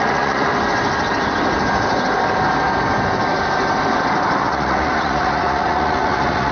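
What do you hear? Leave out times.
Bell 214B helicopter's turboshaft engine running steadily at idle on the pad after landing, with its two-blade main rotor turning. A steady turbine whine of several held tones sits over a constant rushing rotor and engine noise.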